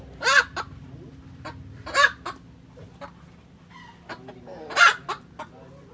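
Chickens calling: three loud, short calls about two seconds apart, each followed by a shorter second note.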